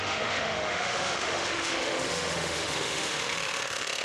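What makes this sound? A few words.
propeller airplane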